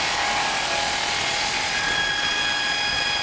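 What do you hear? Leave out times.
Water-cooled diamond blade of an automatic cross-cutter sawing through a granite slab: a steady grinding hiss over a high whine.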